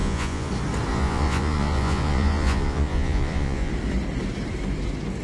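Trucks passing close by on a wet road: a steady deep diesel rumble with tyre hiss over it.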